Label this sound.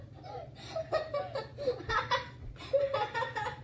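child laughter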